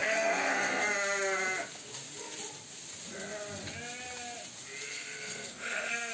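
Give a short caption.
A flock of ewes bleating.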